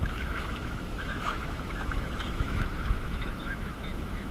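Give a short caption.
Shallow water lapping and sloshing against a GoPro's waterproof housing at the surface, heard muffled through the case, with small crackling splashes.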